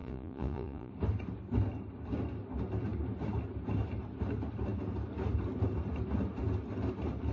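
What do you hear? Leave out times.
Front-loading washing machine in its wash cycle, the drum turning a wet load of laundry in soapy water: a steady low hum with irregular knocks and sloshing, and a faint steady high whine.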